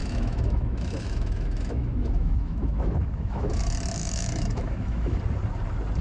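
Big-game fishing reel ratcheting during a fight with a hooked fish, over the steady low rumble of the boat's engine. The louder high rasp comes in bursts, the strongest about four seconds in.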